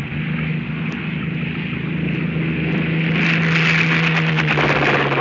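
A loud engine running steadily on a low, even note, with a spell of sharp crackling and popping over it from a little past halfway.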